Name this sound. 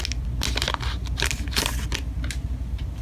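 booster pack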